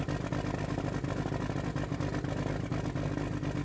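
A 2007 Mack truck's diesel engine running steadily and loudly just after a cold start, with a dense, rapid clatter.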